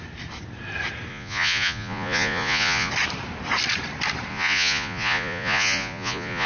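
A pair of Hung Gar double knives swung through a drill: an irregular run of sharp swishes and light clicks, about two a second, over a low steady rumble.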